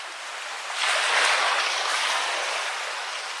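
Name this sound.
waves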